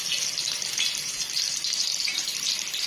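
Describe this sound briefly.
A chapli kabab of raw beef mince frying in shallow hot oil in a karahi: a steady sizzle full of fine crackles and spits, the patty freshly laid in the oil.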